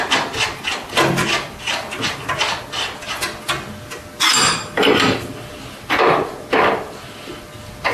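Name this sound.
milling machine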